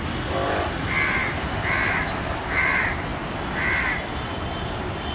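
A crow cawing four times, about a second apart, over steady street noise.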